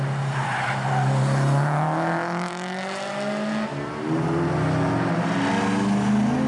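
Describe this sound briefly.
Race car engines on a circuit, several cars in turn, revving up through the gears with a sudden drop in pitch at each upshift and falling away as they slow for corners.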